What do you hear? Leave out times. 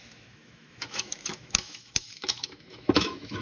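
Bridge support material being snapped and peeled off 3D-printed PLA parts by hand: irregular runs of small, sharp plastic clicks and cracks.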